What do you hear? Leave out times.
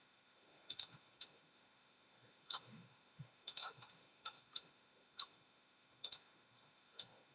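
Computer mouse button clicks: a string of sharp clicks at irregular intervals, many in quick pairs, over faint room hiss.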